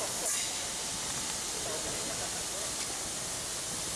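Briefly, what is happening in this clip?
A passenger train moving slowly, its wheels squealing in several high, steady tones for much of the time over a low rumble.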